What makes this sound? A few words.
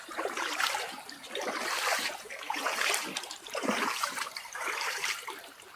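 footsteps in water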